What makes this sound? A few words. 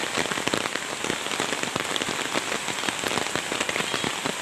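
rain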